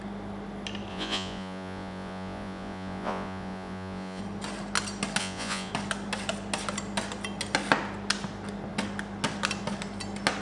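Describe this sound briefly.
Two steel spatulas chopping and scraping ice-cream mix on the frozen steel plate of a rolled-ice-cream machine.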